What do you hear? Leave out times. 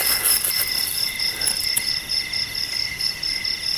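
Crickets and other night insects chirping steadily, an even pulsing chorus at a few high pitches.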